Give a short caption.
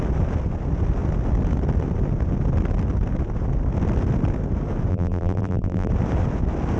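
Steady wind rush buffeting the microphone of a motorcycle cruising at highway speed, with the bike's engine and tyre noise blended underneath.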